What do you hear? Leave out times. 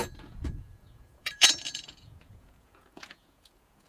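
Flatbread being scraped off the clay wall of a tandoor with a wire hook.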